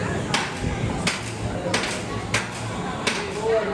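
Five sharp mechanical clunks, evenly spaced about 0.7 s apart, from a Fury 325 roller coaster train in its loading station, over a steady hum of station noise.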